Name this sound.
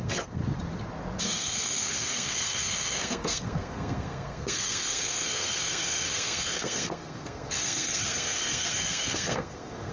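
cordless drill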